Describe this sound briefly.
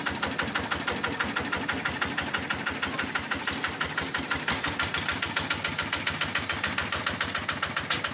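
Kubota RD 110 single-cylinder diesel engine of a Zaaga BN 120 AT mini combine harvester running, with a steady, even beat of firing strokes.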